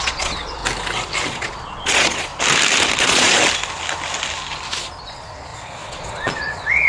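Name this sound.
packing paper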